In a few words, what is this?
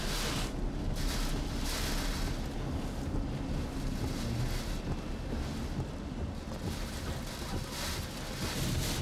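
wind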